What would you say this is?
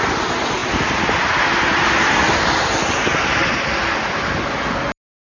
Sound effects > Vehicles
Sun Dec 21 2025 (5)
highway, road